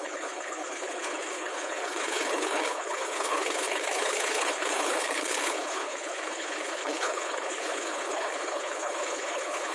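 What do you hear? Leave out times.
Mahindra Yuvo tractor's diesel engine pulling a loaded farm trailer across a soft field.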